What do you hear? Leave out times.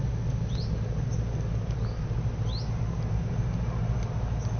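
Firewood burning in a cast-cement wood stove.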